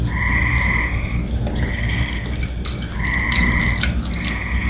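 Frogs calling outdoors, faint: four buzzy calls about a second and a half apart, each under a second long, with a few faint ticks in between.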